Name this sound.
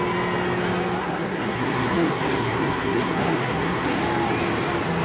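crane engine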